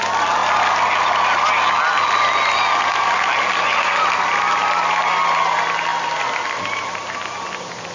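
CB radio in a motorcycle helmet headset hissing with static over a weak, garbled incoming transmission; it opens just after the start and fades out near the end.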